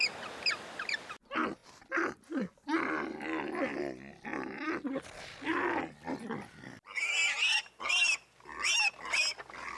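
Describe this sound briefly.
A string of different animal calls: high chirping.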